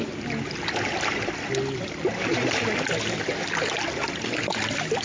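Small waves lapping and splashing against shoreline rocks, a busy run of irregular slaps and gurgles, with one sharper slap about three-quarters of the way through.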